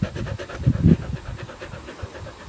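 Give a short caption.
Rough collie panting fast and close to the microphone, in an even rhythm of short breaths.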